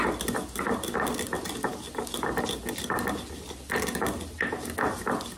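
Ulekan pestle knocking and grinding garlic, pepper and salt in a cobek mortar, in repeated strokes about two a second.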